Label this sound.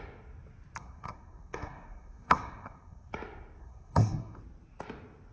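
taps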